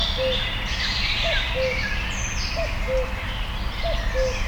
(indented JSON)
{
  "date": "2021-06-14 03:45:00",
  "description": "03:45 Berlin, Wuhletal - wetland / forest ambience",
  "latitude": "52.52",
  "longitude": "13.58",
  "altitude": "43",
  "timezone": "Europe/Berlin"
}